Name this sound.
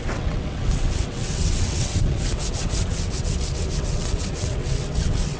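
rubbing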